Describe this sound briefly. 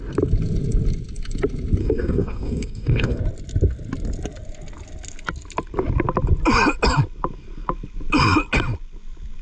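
Muffled water sloshing and gurgling around a camera in a waterproof case, with irregular, breath-like puffs from a swimmer in the sea.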